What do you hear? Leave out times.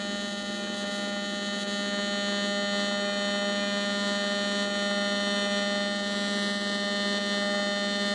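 AC TIG welding arc from an AHP AlphaTIG 200X set to 200 Hz AC frequency, welding aluminum.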